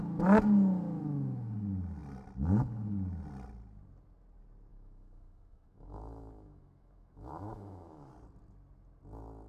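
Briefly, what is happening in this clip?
Mercedes-Benz E350's 3.5-litre naturally aspirated V6 revved in short blips through its stock mufflers fitted with two vacuum exhaust valves.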